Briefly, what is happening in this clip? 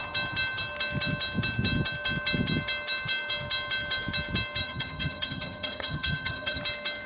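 Freight train with two diesel locomotives approaching.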